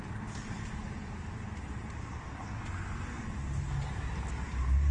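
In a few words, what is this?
traffic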